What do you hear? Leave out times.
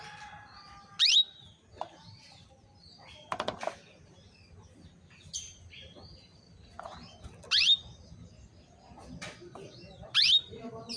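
Female canary calling.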